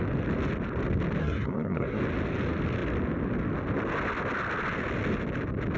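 Wind buffeting the microphone of a moving bike: a steady, loud rushing, with a brighter hiss swelling about three and a half to five and a half seconds in.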